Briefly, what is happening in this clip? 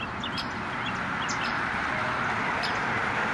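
Many small birds chirping and twittering in quick, scattered high calls over a steady hiss of background noise.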